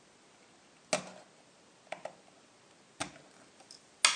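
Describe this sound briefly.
Small metal tool clicking and tapping against the lens and shutter housing of a Minolta Hi-Matic 7s film camera: about eight sharp ticks at uneven intervals.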